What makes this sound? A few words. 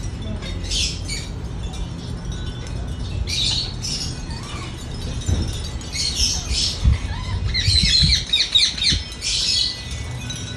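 parakeet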